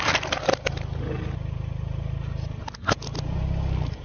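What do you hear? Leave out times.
A car tyre rolling slowly over and crushing a series of objects on asphalt, starting with crunchy corn puff snacks.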